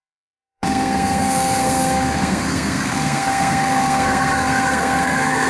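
Diesel engine of a Sany STC500 truck crane idling steadily: a constant hum with a couple of held tones, cutting in about a second in. A brief faint hiss comes near two seconds in.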